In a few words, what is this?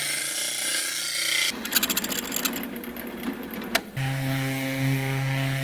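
power tools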